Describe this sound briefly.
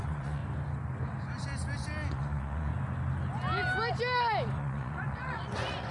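Distant shouting from players on a soccer pitch.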